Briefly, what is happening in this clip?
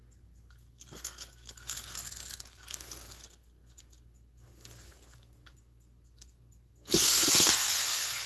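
Push-along toy trains rolling and rattling along plastic track, with rustles and clicks of the pieces being handled.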